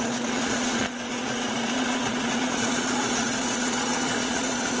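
Electric mixer grinder switched on and running steadily, grinding mustard seeds and green chillies with salt into a paste. It starts abruptly, dips briefly about a second in, then runs on with a steady motor hum.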